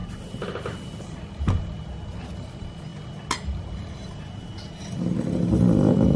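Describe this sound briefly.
Handling sounds of cutting pie dough around an upturned ceramic bowl with a knife and working it with a wooden rolling pin: scattered sharp knocks and clinks on the worktop.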